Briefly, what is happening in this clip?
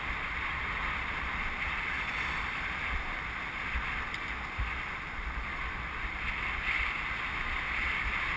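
Wind buffeting the microphone of a camera riding along on a moving bicycle, an uneven low rumble over a steady rush of road noise.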